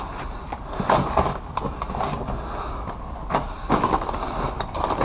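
Papers, photos and cards rustling and crackling in a cardboard box as gloved hands rummage through them, with irregular sharp crinkles and knocks, the sharpest about a second in.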